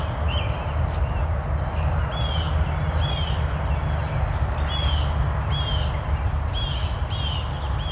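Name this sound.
bird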